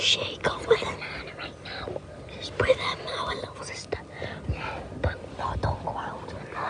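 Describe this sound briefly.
A person whispering quietly, on and off.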